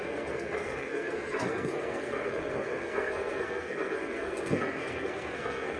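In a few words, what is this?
model train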